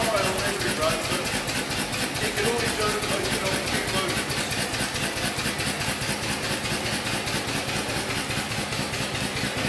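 Single-cylinder engine of a veteran car idling with a steady, even beat.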